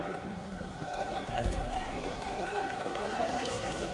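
Indistinct voices in a large, mostly empty sports arena, with no clear words, and a low thump a little before the middle.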